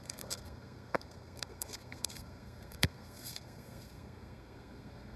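A few small sharp clicks and rustles of a charging cable being handled and plugged into an iPhone, the sharpest click about three seconds in, over a low steady hum.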